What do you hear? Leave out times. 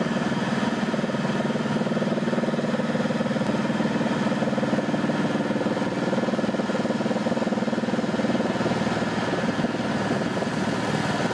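Aircraft engines running steadily as heard inside the cabin while the plane taxis, with a steady high whine over the engine noise.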